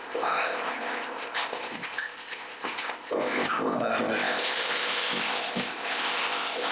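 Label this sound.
rustling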